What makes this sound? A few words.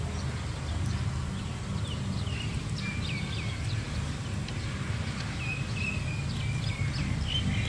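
animal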